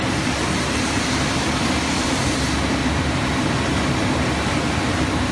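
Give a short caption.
Daewoo Puma 240LC CNC lathe running: a steady hiss of machine noise with an even low hum.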